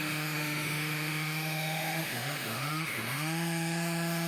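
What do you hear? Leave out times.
Stihl MS 881 chainsaw, a 121.6 cc two-stroke, running at full throttle while cutting teak wood; its pitch sags again and again as the engine is pulled down in the cut.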